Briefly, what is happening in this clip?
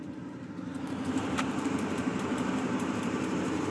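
Ohio Central freight train's diesel locomotive running and its freight cars rolling past, heard from inside a car, with a steady low engine drone that slowly grows louder.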